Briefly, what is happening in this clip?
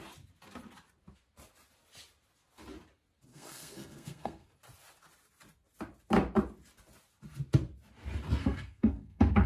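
Thin veneer sheets and MDF boards handled and knocked about on a workbench.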